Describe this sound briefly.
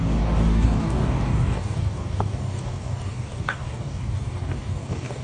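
Pork deep-frying in a wok of hot oil, a steady sizzle over a low rumble, while a metal ladle stirs it and clinks against the wok a few times.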